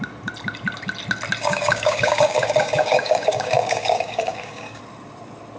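Wine poured from a bottle into a glass wine glass: quick regular glugs from the bottle neck and the splash of the filling glass, stopping about four seconds in.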